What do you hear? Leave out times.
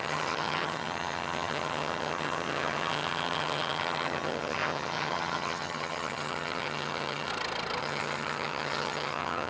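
Ski-boat outboard motors running under the rush of surf and spray, the engine note shifting at several abrupt cuts.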